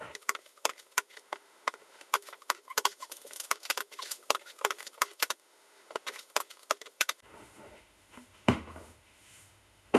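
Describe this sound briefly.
Small plastic water bottle knocking and clattering on a hard floor during repeated bottle flips.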